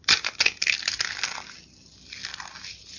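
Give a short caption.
Foil tinsel, confetti and dry soap flakes crinkling and crunching as they are squeezed and rubbed between hands, a crackly rustle.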